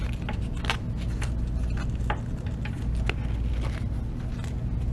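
A thin USB cable being coiled up by hand: light irregular clicks and rustles as the cable and its plastic plug tap and rub, over a faint low hum.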